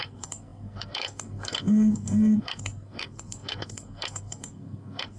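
A computer mouse clicking repeatedly in irregular single clicks as calculator buttons are pressed on screen, over a steady low hum.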